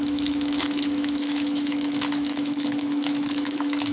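Foil wrapper of a Magic: The Gathering booster pack crinkling and crackling as it is worked open by hand, a quick run of small crackles, over a steady background hum.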